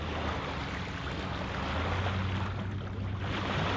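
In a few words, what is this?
lapping water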